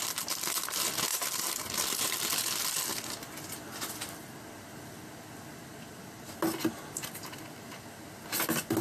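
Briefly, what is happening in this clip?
Hands unpacking a monitor box: paper cards and leaflets rustling, and items and a coiled cable being lifted and tapped against styrofoam packaging, heard as irregular clicks and taps.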